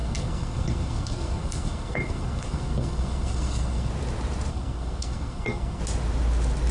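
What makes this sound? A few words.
berries in bowl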